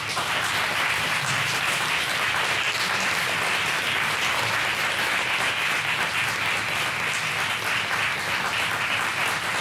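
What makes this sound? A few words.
audience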